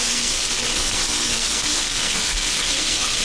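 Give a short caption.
Battered tautog fish frying in hot oil in a cast-iron skillet: a steady, dense sizzle and crackle of the oil.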